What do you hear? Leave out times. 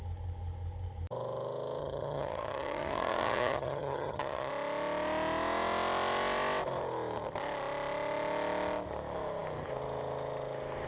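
2011 Chevrolet Camaro 2SS's 6.2-litre V8 breathing through aftermarket headers and a Borla S-Type cat-back exhaust, heard from beside the tailpipe.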